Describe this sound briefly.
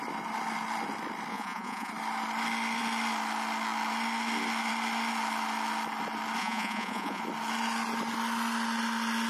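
Small 12 V brushed DC motor running steadily as it belt-drives the magnet rotor of a homemade generator.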